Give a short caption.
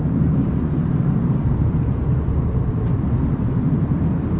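Airliner passenger-cabin noise: a steady low rumble of engines and air flow heard from inside the cabin, easing very slightly in loudness, with a few faint clicks.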